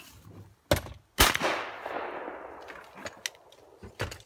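A single shotgun blast about one and a half seconds in, its echo dying away over more than a second, shooting at a thrown clay target. A short sharp knock comes just before it, and a few light clicks follow near the end.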